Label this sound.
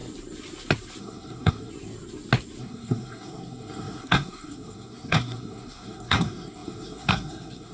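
tool strikes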